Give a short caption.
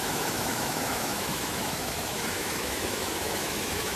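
Mountain stream rushing over rocks in small cascades: a steady, even rush of water.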